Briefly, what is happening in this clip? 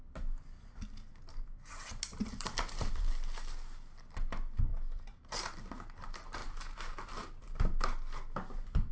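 Retail box and foil packs of Upper Deck Extended hockey cards being torn open by hand.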